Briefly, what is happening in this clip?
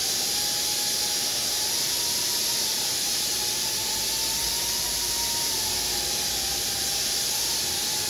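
Granite CNC spindle spinning a segmented diamond tool while an abrasive dressing stick is swept across it to knock down lines: a loud steady hiss with a whine that wavers up and down in pitch.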